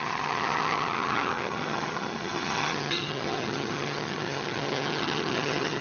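City street traffic noise: a steady wash of passing cars and motorbikes, with indistinct voices mixed in.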